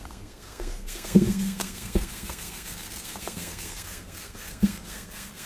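A wooden painting panel being hand-sanded with a sanding block: a faint, steady scratchy rasp of quick strokes that starts about half a second in. A few short knocks of the board sound through it.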